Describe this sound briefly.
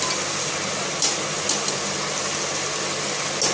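Steel spoons clinking against an aluminium pressure cooker and a serving bowl as boiled chana dal is scooped into the pot.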